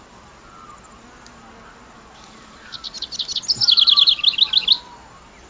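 Outdoor nature ambience: a faint, steady, high-pitched insect drone. About three seconds in, a bird gives a rapid run of short, high, falling chirps lasting about two seconds. The sound cuts off suddenly near the end.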